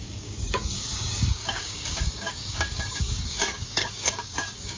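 Mushrooms and their butter and soy-sauce juices sizzling as they are tipped into a hot carbon steel skillet of cubed ribeye over charcoal. The sizzle swells about half a second in, with scattered sharp clicks against the pan.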